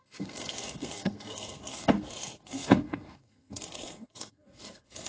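Scraping and rubbing in uneven stretches, with two sharp knocks about two and three seconds in.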